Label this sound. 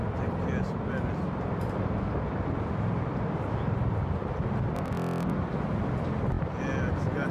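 siren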